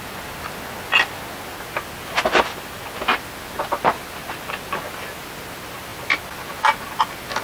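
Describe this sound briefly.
Irregular small clicks and metallic knocks as a hex key and intake parts are handled on a two-stroke engine's intake plate.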